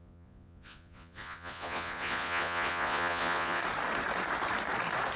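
Audience applauding: a few scattered claps about half a second in, then it swells into full, steady applause.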